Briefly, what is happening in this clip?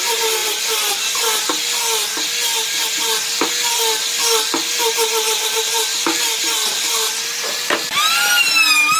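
Small angle grinder with a sanding disc running steadily against the edge of a wooden ring.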